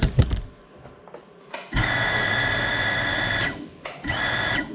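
A few knocks as the GEPRC Cinelog 35 FPV drone is handled, then its brushless motors and ducted propellers spin at a steady pitch for under two seconds, stop, and spin up again briefly.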